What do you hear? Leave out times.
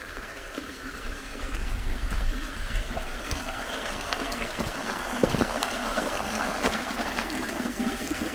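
A small stream of water flowing steadily.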